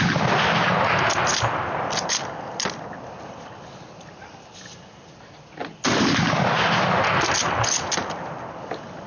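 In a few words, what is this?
rifle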